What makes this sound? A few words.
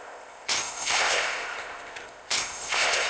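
rifle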